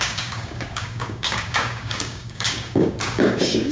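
Practice butterfly swords clacking against each other in a quick, irregular series of knocks as two people spar. Near the end there is a short vocal exclamation.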